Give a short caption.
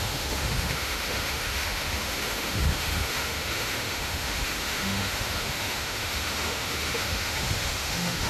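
Water splashing from a garden fountain jet and a small cascade into a stone pond.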